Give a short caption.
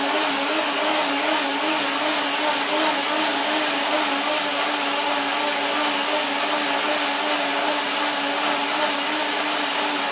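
Countertop blender with a glass jar running steadily at one even motor pitch, puréeing Swiss chard, banana and apple-lemon juice into a green smoothie.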